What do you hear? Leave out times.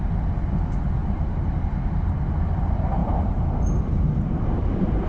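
Hokkaido Shinkansen train at speed, heard from inside the passenger cabin: a steady low rumble and rush of running noise.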